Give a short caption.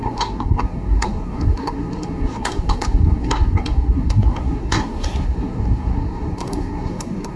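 Irregular small clicks and taps from handling a 1:18 diecast model car as its clear packing tape is peeled off and the car is turned over.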